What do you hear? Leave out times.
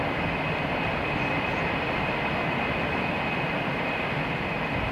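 Ilyushin Il-76's four jet engines running up to takeoff power on a wet runway: a steady high whine over a broad rush, blowing spray off the runway.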